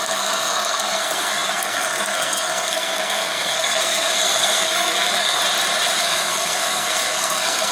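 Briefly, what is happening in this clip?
Steam locomotives standing in a station, hissing steadily, with a steady mid-pitched note in the hiss.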